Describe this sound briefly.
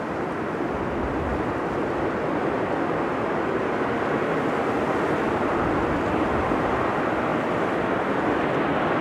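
Boeing 737-800's twin CFM56 jet engines running as the airliner rolls along the runway after landing: a steady rushing jet noise that grows gradually louder as it approaches.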